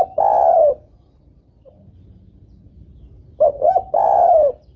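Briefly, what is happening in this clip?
Female spotted dove cooing to call a male.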